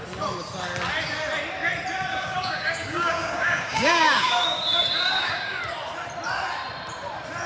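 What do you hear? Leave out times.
Youth basketball game in a large gym: a ball dribbling on a hardwood court amid players' and spectators' shouts, echoing in the hall.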